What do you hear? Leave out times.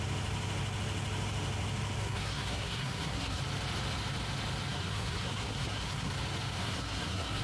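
Small-block Chevy V8 in a swapped S-10 idling steadily with a deep low rumble. The sound changes abruptly several times between a brighter, hissier mix and a heavier bass rumble.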